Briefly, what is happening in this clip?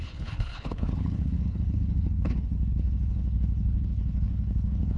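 Harley-Davidson Road King V-twin engine started with the electric starter.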